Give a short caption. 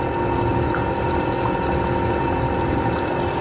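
Chicken qorma gravy simmering in a pot on the stove, a steady bubbling hiss with a faint steady hum underneath.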